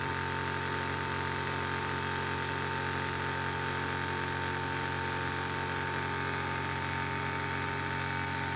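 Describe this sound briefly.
Zhongyan electric PCP high-pressure air compressor running steadily mid-fill, with a constant hum and a steady higher tone over it, as it pumps the tank past about 20 MPa on its way to 4500 psi.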